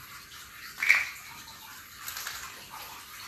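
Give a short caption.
A few light clicks and knocks of plastic Lego bricks knocked about on a tiled floor by a playing kitten, over a steady hiss.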